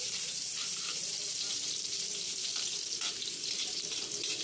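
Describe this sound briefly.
Minced garlic sizzling in hot oil in a wok, stirred with a metal spatula that scrapes and clicks against the pan.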